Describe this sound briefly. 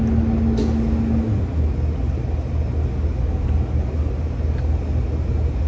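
Steady low machine hum of room equipment.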